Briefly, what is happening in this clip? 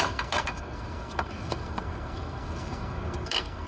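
Hammer blows on the water pump of a BMW E36 engine, knocking the loosened pump free of the block. The blows come in quick runs of several strikes, with short pauses between the runs.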